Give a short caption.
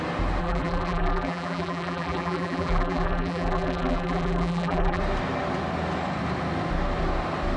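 Diesel-hydraulic power pack of a self-propelled modular transporter running steadily as the heavy transporter moves under load.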